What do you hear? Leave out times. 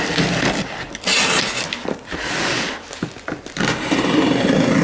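Knife blade slitting the packing tape along the seams of a cardboard box: intermittent scraping, tearing strokes with a few light clicks.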